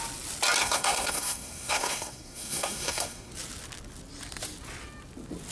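Camping cookware and gear being handled and packed close to the microphone: a loud burst of clattering and rustling starts about half a second in and lasts about two and a half seconds, then fainter handling noises follow.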